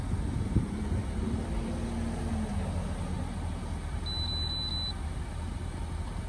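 An Innova 3120 OBD2 scan tool gives a single high beep lasting under a second as it links to the car. Under it is a steady low rumble in the car.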